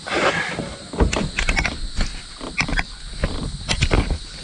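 A string of irregular sharp clicks and knocks, some with dull low thumps, spaced unevenly through a few seconds.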